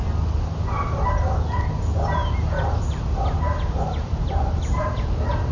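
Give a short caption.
A run of short, warbling animal calls.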